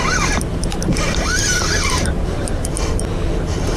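Spinning reel being cranked to bring in a fish, a light mechanical ticking. A high warbling tone rises and falls twice over it, near the start and again about one and a half seconds in.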